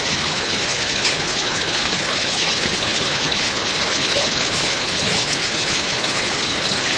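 Steady, even hiss of rain falling, with a few faint short high chirps.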